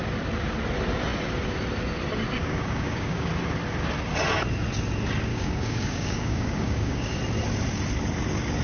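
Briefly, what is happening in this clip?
CNC laser cutting machine cutting a stainless steel sheet.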